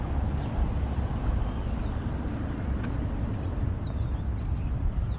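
Wind buffeting the microphone as a steady low rumble, with small birds giving short high chirps several times, more often in the second half.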